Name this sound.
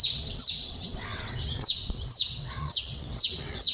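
chick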